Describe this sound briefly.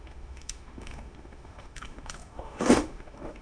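Close-up eating sounds: wet chewing and biting of soft braised pork belly, with small mouth clicks throughout and several louder bites spread through.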